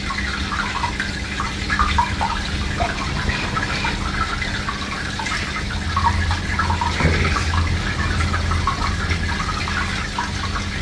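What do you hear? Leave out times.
Aquarium water trickling and bubbling, with many small irregular splashes over a steady low hum.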